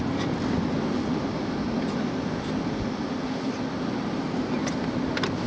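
Steady road and engine noise heard from inside a moving car, with a few light ticks near the end.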